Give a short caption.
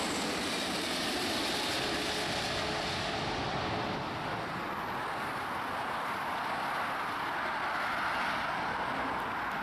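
Jet engines of a landing twin-engine airliner, a Boeing 777, passing low overhead.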